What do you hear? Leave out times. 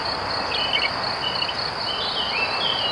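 A steady high, fast-pulsing insect trill, like crickets, over a broad hiss.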